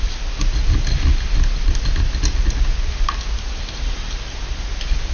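A knife blade cutting hot glue and plastic tubing along the rim of a glass vase, giving scattered small clicks and ticks.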